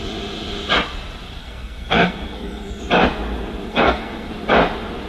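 GWR Hall class 4-6-0 steam locomotive No. 6989 'Wightwick Hall' starting away from a stand. Six exhaust chuffs, beginning about half a second in and coming gradually quicker as it gathers speed, over a faint steady low rumble.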